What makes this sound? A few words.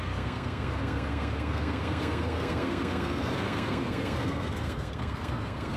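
bus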